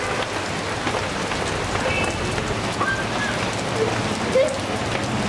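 Steady hiss of rain falling on a flooded road, with children splashing in the water and a few short, faint shouts.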